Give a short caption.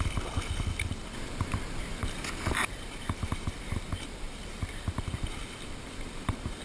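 Low, muffled water and wind noise around a kayak at sea.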